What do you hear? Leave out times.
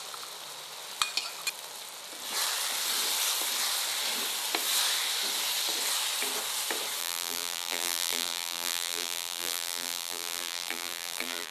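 Shallots and tomatoes sizzling in hot oil in a heavy pot while a spatula stirs and scrapes them, the sizzling swelling louder for long stretches.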